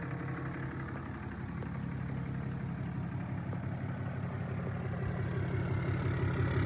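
The 2008 Dodge Ram 2500's 6.7-litre Cummins inline-six turbo diesel idling steadily. It grows louder near the end as it is heard at the exhaust tip.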